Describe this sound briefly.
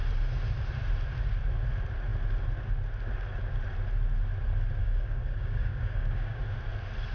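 Car driving at speed on a snow-covered track, heard through a camera mounted outside on the body: a loud, steady low rumble of wind buffeting the microphone mixed with tyre and road noise, the engine barely distinct.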